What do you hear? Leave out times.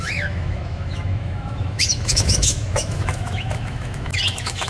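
Budgerigars chirping and chattering.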